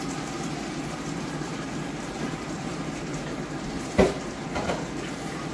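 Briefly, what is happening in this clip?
Blended chili sauce frying as it is poured through a metal strainer into a hot steel stockpot.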